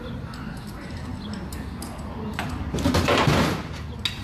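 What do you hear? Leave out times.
Scattered metallic clicks and knocks of a small hand tool and metal parts being handled on a gearbox while a grub screw is done up.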